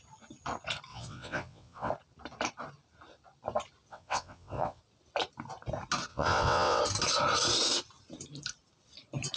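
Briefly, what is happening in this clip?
Close-up chewing and lip-smacking as a man eats pakhal (watered rice) and egg omelette by hand, with frequent short wet mouth clicks.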